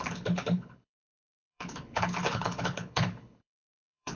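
Typing on a computer keyboard: quick runs of keystrokes in three bursts, the longest about two seconds in the middle, with dead silence between them.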